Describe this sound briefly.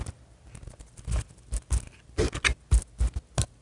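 Plastic parts of a Lotta Looks doll being handled and swapped by hand: an irregular series of clicks, taps and short scrapes.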